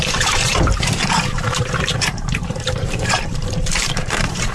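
Water lapping and trickling against a small outrigger boat's hull, with scattered light knocks and one louder thump just under a second in.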